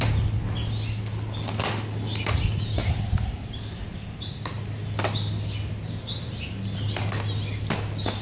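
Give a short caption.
Quad roller skates with outdoor wheels rolling over poured concrete: a low rolling rumble with scattered sharp clicks and knocks from the wheels and strides.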